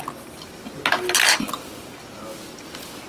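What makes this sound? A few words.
spoon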